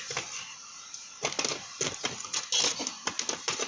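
Small plastic toy figure handled and tapped about on a play set, making short, sharp, irregular clicks, about three or four a second, after a quiet first second.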